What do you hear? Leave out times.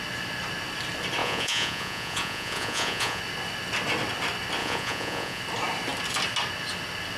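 Small metal parts being handled: a steel pin and a C-clamp being fitted on a steel-tube door frame. They give scattered sharp clicks and taps.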